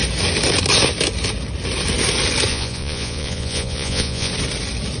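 Thin plastic bag crinkling and rustling as it is opened and pulled off a new cabin air filter, with a few sharper crackles about half a second in.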